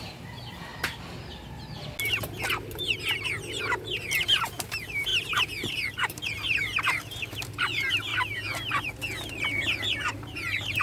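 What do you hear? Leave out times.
Chicks peeping.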